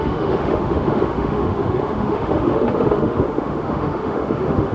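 Steady low rumble of a vehicle on the move, with wind buffeting the microphone.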